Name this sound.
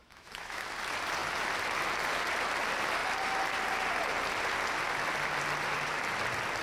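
audience applause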